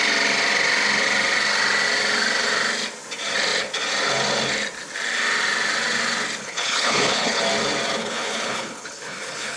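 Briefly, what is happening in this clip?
A parting tool cutting into a curly maple box spinning on a wood lathe at about 1400 RPM, parting it off: a steady scraping hiss, broken by several brief pauses as the tool is eased back.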